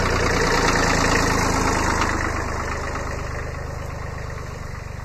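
Kubota B7100 HST compact tractor's three-cylinder diesel engine running steadily at a constant speed, slowly growing fainter.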